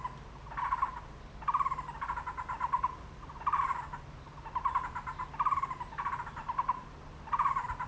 小粗坑路, Xiaocukeng, Pinglin Dist. - Birdsong
Birdsong
Zoom H4n + Rode NT4